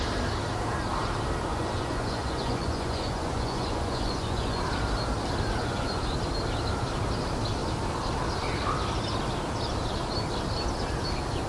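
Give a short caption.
Outdoor ambience.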